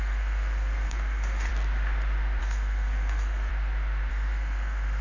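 Steady low hum and hiss from the recording microphone, with a few faint, scattered clicks of a computer mouse and keyboard.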